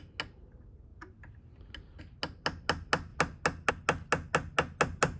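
Small ball-peen hammer tapping a sharp-tipped punch against a broken, stuck thumb screw, metal on metal, to try to turn the screw out. A few light taps, then a quick even run of about five sharp taps a second for roughly three and a half seconds.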